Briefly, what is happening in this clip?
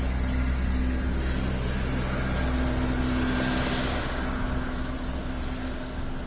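Car engine running with a steady low hum.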